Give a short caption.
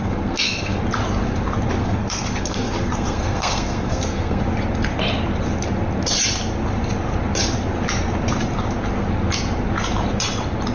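Spoon and fork clinking and scraping on a metal serving tray with wet eating sounds, scattered short clicks over a steady low hum.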